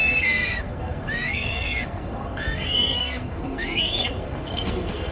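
A bird calling: four high whistled calls about a second apart, each rising, holding and then falling in pitch, the later calls shorter and higher.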